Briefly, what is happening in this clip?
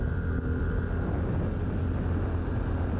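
Can-Am Outlander Max 1000 XTP quad's V-twin engine running while riding.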